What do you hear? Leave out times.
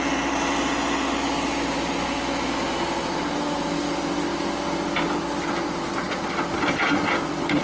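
Heavy diesel engines running steadily while a Hyundai 140 excavator loads sand into a steel dump-truck body.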